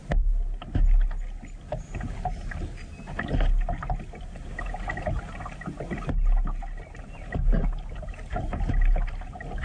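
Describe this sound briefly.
Kayak paddling.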